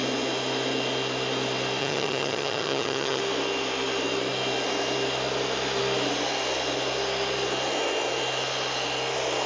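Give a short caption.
Dynabrade DB8 gear-driven (forced-rotation) dual-action polisher spinning up and running steadily at speed setting 4 while working a heavy-cut polish on car paint.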